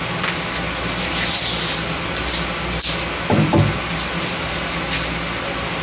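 A paintbrush swishing across a painted panel. About halfway through there is a sharp click, then a couple of soft knocks as the brush or paint is handled at the wooden ledge below the panel. A steady low hum runs underneath.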